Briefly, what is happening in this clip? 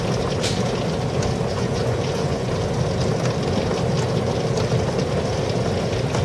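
Steady rain falling during a night thunderstorm.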